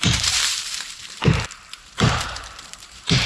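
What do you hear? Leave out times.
Axe chopping a notch into the trunk of a dead standing tree, about ten strikes at uneven intervals.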